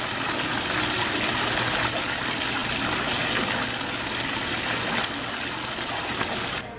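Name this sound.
fountain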